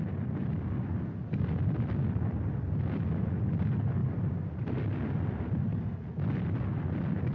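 Aerial fireworks going off in a rapid, continuous barrage: a dense low rumble of booms with sharper reports every second or so.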